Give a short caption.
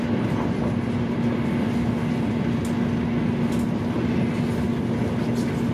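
Interior noise of a high-speed train running at speed: a steady rumble with a constant low hum.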